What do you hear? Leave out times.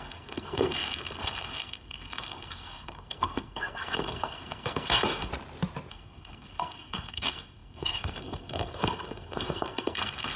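Clear plastic bag crinkling as it is handled around a boxed model car, with cardboard box handling.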